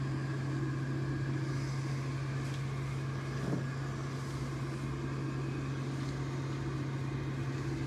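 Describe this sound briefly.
A blower motor hums steadily at a low pitch.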